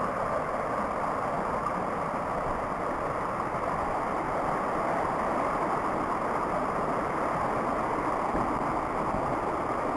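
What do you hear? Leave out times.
Rocky woodland brook rushing and tumbling over boulders: a steady, even wash of moving water.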